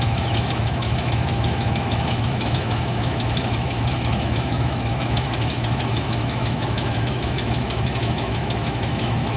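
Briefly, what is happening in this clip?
Diesel-electric locomotive engine idling steadily, a constant low hum with an even throb, as the locomotive is turned on a hand-pushed turntable.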